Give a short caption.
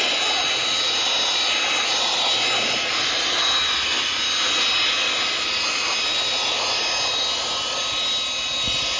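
eufy HomeVac H11 cordless handheld vacuum running with a steady high whine while its nozzle scrapes and rubs over a car floor mat, with a few clicks of grit.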